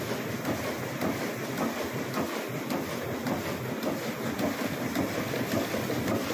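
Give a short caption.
Foil-stamping and embossing label printing press running: a steady, fast mechanical clatter.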